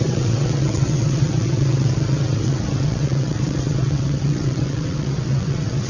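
A steady low engine hum, slowly growing fainter.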